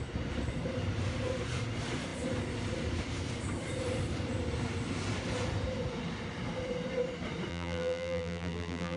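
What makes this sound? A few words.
freight train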